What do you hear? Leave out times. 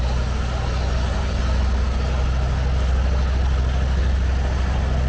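A river taxi boat's inboard engine running steadily at cruising speed: a loud, even low drone.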